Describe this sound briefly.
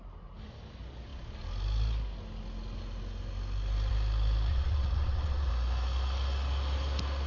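John Deere backhoe loader's diesel engine working while plowing snow, a deep steady rumble that revs up and eases off several times as the load changes.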